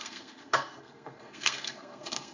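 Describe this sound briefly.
Metal spoon scraping and clinking against an aluminium tube cake pan as hot caramelised sugar is spread over its sides and centre tube. Sharp clinks come at irregular intervals.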